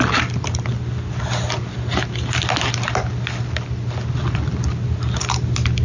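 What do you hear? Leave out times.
A paper popcorn bag crinkling and rustling as small hands rummage in it, with crunchy chewing of popcorn.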